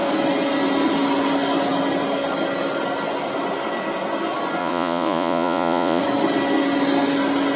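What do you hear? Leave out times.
Robot vacuum cleaner running: a steady motor hum with whirring brushes.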